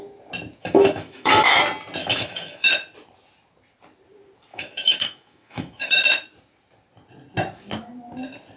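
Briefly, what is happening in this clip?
Metal kitchenware clattering: a pot lid, a slotted metal serving spoon, an aluminium cooking pot and metal plates knocking together with ringing clanks, and the spoon scraping as food is dished out of the pot.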